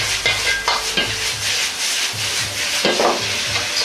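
Cabbage and snap peas sizzling in a heavy Chinese wok over a high gas flame. A metal ladle is stirring them, with a few sharp scrapes and knocks against the wok.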